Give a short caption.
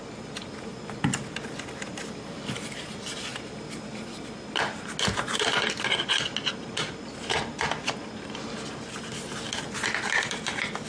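Metal parts of a BRS-99 pistol being handled and fitted together by hand: irregular clicks, taps and light scrapes in clusters.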